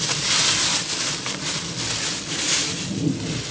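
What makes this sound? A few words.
plastic bag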